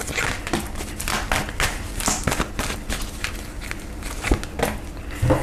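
Tarot deck being shuffled by hand: a run of irregular light flicks and slaps of cards against one another.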